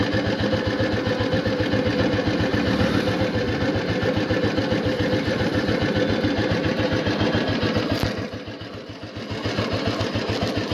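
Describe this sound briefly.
1974 Royal Enfield Bullet 350's single-cylinder four-stroke engine running under way at low road speed, its exhaust beating in a steady fast rhythm.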